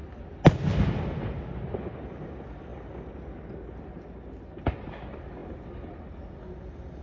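Aerial firework shells bursting: a loud bang under a second in with a long low tail after it, then a smaller bang about five seconds in.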